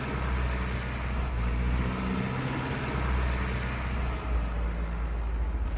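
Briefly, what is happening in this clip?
Truck engine sound running and swelling in repeated stretches.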